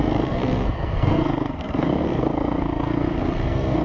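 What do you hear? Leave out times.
Off-road dirt bike engine running along a trail, its note rising and falling as the throttle is worked, with a low rumble underneath and a few sharp knocks and clatter from the bike over the ground.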